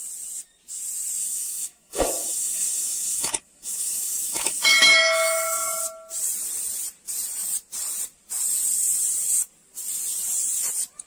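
Airbrush spraying paint, its compressed-air hiss starting and stopping in about eight short spurts as the trigger is pressed and released. A knock comes about one and a half seconds in, and a bell-like metallic ring about four and a half seconds in.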